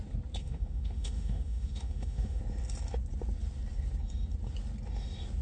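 A person chewing and biting into a thick slice of pizza, quiet wet mouth sounds with scattered small clicks and crunches of crust, over a low steady hum.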